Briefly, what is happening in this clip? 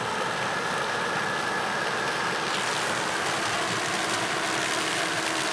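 New Holland TX66 combine harvester running under load as it harvests corn, its diesel engine and threshing machinery making a continuous drone.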